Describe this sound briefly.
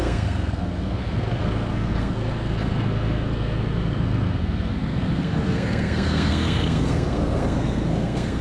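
Honda Click 125i scooter's single-cylinder engine running steadily as it pulls away and rides along.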